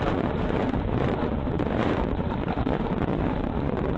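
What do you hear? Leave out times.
Loud, steady wind buffeting the microphone of a camera riding on a mountain bike, with occasional knocks and rattles as the bike bounces over the trail.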